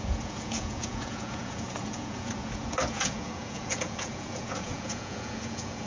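A kitten playing with a small catnip toy on carpet: faint scattered taps and scuffs from paws and toy, with two sharper clicks about two and a half seconds in, over a faint steady hum.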